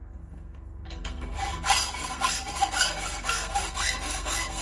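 Flat hand file rasping back and forth across the cast seam of a black iron pipe tee clamped in a vise, filing it down to a flat spot where a drill bit can start. The strokes begin about a second in and go in a steady rhythm.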